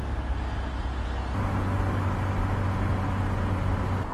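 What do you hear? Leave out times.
Mercedes CLA 45 AMG's turbocharged four-cylinder engine running at a steady, even pitch while the car drives, with road and tyre noise.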